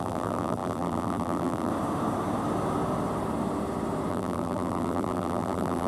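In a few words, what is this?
diesel train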